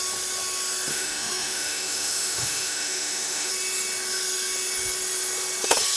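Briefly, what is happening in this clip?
Silvercrest cordless wet-and-dry handheld vacuum cleaner running steadily over a car floor mat: a high motor whine with rushing air.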